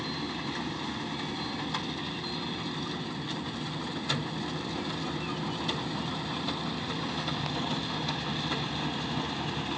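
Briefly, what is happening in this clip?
Rice combine harvester running steadily, its engine hum mixed with dense machinery noise.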